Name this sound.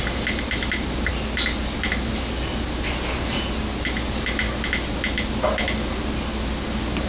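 key presses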